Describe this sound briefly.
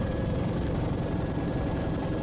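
Bell 412 helicopter in flight, heard from inside the cockpit.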